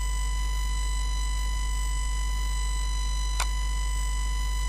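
Steady high electrical whine with a ladder of overtones over a low mains hum: interference noise in the recording, with a single sharp click about three and a half seconds in.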